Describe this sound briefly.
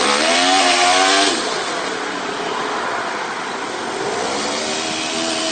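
Toyan FS-L200 inline twin-cylinder four-stroke nitro engine in an RC truck, revving up and down as the truck accelerates and slows. Its pitch rises and falls several times.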